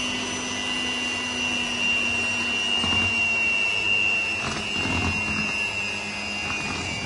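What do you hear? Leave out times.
Electric hand mixer running steadily with its beaters in chocolate cake batter in a stainless steel bowl, a constant motor whine.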